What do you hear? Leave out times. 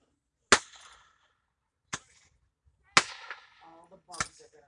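Fireworks going off.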